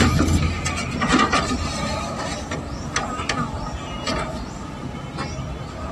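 Epson L3210 ink tank printer's mechanism running faintly, with scattered soft clicks and a faint steady whine, as it starts up a nozzle check.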